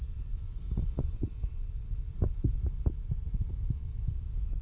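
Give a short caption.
Small handheld cordless vacuum cleaner running with a steady low hum.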